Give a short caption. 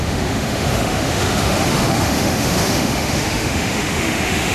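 Atlantic surf breaking and washing over a rocky shore, a steady rush of water.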